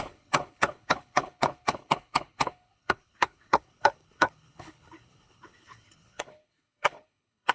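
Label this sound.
wood striking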